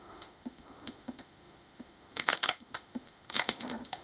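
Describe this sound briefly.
Clear protective plastic film being peeled off a TV's plastic bezel, crackling and crinkling unevenly.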